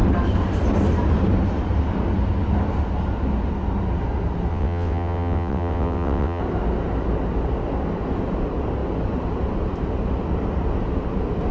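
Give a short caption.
Tokyo Metro Marunouchi Line 2000 series subway train running at speed, heard from inside the car: a steady rumble of wheels on rail and running gear.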